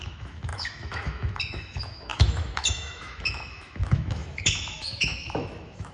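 Table tennis rally: the ball clicks off the table and the players' bats in a fast, irregular back-and-forth. Shoes squeak sharply on the sports hall floor as the players move.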